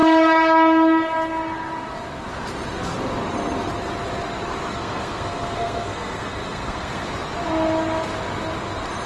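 Suburban electric local train's horn: one long, loud blast of about two seconds at a steady pitch, then a second shorter blast about seven and a half seconds in, over a steady hum of rail and station noise.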